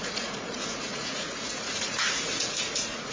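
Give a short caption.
Paper being handled against an easel board: rustling and scraping under the hand.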